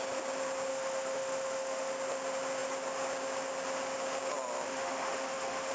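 Stryker eight-wheeled armoured vehicle's diesel engine running, a loud steady drone with a constant whine through it, heard from the open hatches on top of the vehicle.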